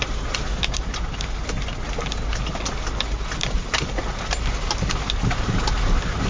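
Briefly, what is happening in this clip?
The diesel engine of a Mitsubishi Shogun 3.2, heard from inside the cabin as it crawls along a rough, rutted track.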